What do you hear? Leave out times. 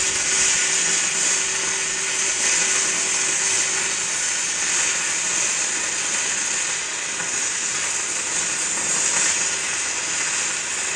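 Stick-welding arc of a 3/32" 6010 electrode on mild steel plate at 80 amps DCEP.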